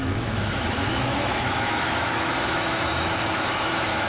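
IFA truck's diesel engine running under load as the trial truck works down into a dirt bank, blowing exhaust smoke; the level rises slightly about half a second in and then holds steady.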